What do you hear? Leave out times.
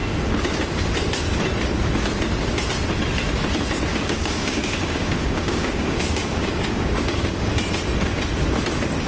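Intermodal freight train's container and trailer cars rolling past at speed: a steady, loud rumble of steel wheels on rail, with a continual run of clicks from the wheels over the rail.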